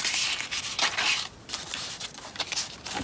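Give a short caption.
Paper tags and cards rustling and scraping as they are slid in and out of a paper pocket in a handmade journal, a light continuous rustle with small clicks and a couple of brief pauses.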